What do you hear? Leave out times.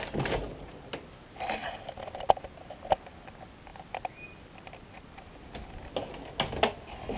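Scattered clicks and knocks with a few brief rustling scrapes as a louvered bifold closet door is handled and opened.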